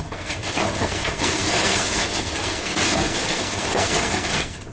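A plastic shopping bag rustling and crinkling as a hand rummages in it for a tool, with two sharp knocks about three and four seconds in.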